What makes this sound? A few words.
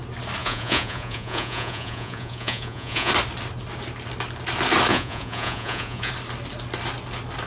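plastic mailer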